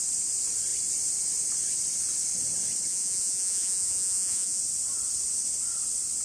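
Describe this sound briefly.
Cicadas droning loudly and steadily in summer heat, a high-pitched unbroken buzz.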